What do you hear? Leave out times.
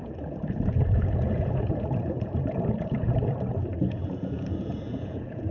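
Scuba diver breathing through a regulator, heard underwater.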